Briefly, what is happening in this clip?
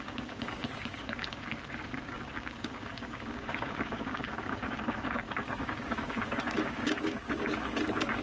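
Kimchi stew bubbling at a vigorous boil in a pot, a dense crackling bubble.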